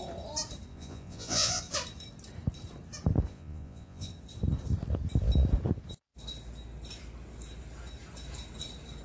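A standard poodle and a poodle puppy playing: a short falling dog whine, then scuffles and knocks on the carpet with a low rumble, and a few faint yips near the end. The sound breaks off abruptly about six seconds in.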